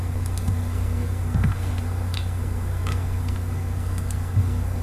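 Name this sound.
mouse click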